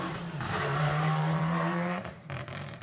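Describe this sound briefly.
Rally car engine revving hard as it accelerates along the stage, its pitch climbing, dropping at a gear change and climbing again, with several sharp cracks along the way.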